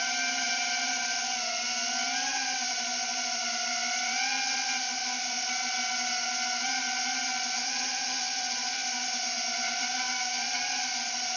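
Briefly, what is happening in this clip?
Tinyhawk 2 micro quadcopter's four small brushless motors whining.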